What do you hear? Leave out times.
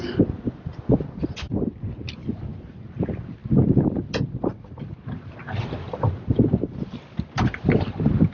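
Choppy water slapping and splashing against a small boat's hull in irregular thumps, with wind buffeting the microphone.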